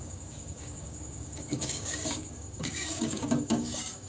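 A ladle scraping and knocking softly in a pot of simmering shrimp stock as it scoops out the heads and shells, starting about one and a half seconds in. Crickets trill steadily in the background.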